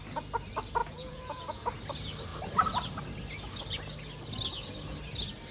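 Chickens clucking, with a dense chatter of small birds' quick, high chirps over them and a louder call about two and a half seconds in.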